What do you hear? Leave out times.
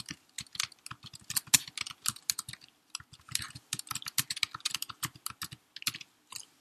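Typing on a computer keyboard: quick runs of key clicks as a line of text is entered.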